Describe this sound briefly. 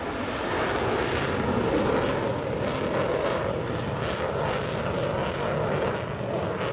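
Royal Netherlands Air Force F-16's single Pratt & Whitney F100 turbofan as the jet makes a low display pass.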